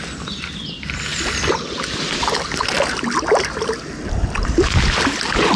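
Water splashing and sloshing in short, irregular bursts that grow louder in the last second or two, as a hooked trout is brought in close at the water's edge.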